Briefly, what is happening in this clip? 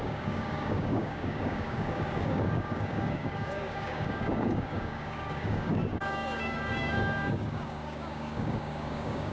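Steady low hum of an idling vehicle engine under the talk of a crowd of onlookers.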